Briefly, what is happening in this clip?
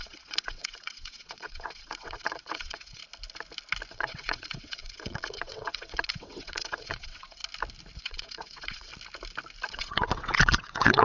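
Water sloshing and gurgling around a spearfisher's action camera. Fine crackling clicks underwater.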